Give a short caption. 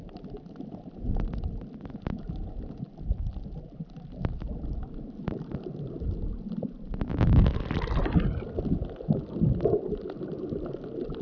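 Muffled underwater sound of a snorkeler's reef, heard below the surface.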